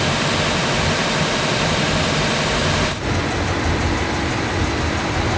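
Steady drone of running engine machinery in a ship's engine room, with a high hiss over it that drops away abruptly about three seconds in.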